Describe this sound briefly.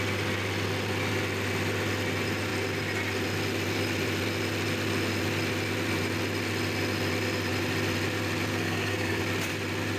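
Diesel fuel injection pump test bench running with an inline injection pump mounted on it: a loud, steady machine drone with a low hum.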